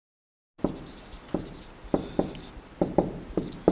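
Dry-erase marker writing on a whiteboard: a quick run of taps and short scratchy strokes as the tip touches down and drags. It starts a little under a second in, after a moment of dead silence.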